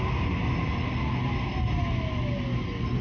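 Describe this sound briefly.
Sydney Trains double-deck electric train running past and away: wheels on the rails with steady high-pitched whines, and a motor whine falling in pitch as it pulls away.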